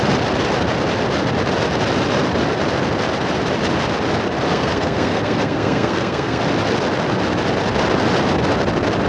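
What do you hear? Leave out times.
Steady wind rush over the microphone, mixed with the road and running noise of a vehicle driving at speed on open highway.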